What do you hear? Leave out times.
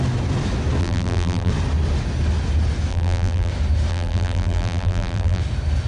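Freight cars of a Norfolk Southern train rolling past: steel wheels clicking over the rail joints over a steady low rumble.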